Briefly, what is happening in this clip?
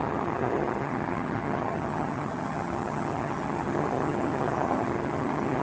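Steady outdoor city background noise: a continuous hum of distant traffic and engines, with small swells now and then.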